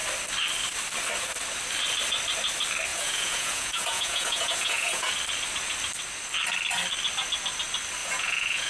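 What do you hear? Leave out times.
Frogs calling.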